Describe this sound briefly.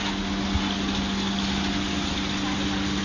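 Steady hum of a docked electric passenger ferry's onboard machinery, one low constant tone over an even wash of noise.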